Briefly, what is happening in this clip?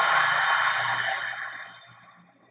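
A woman's slow, deep belly breathing.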